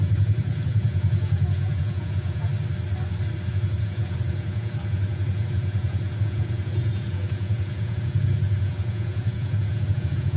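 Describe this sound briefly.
A motor running with a steady low drone.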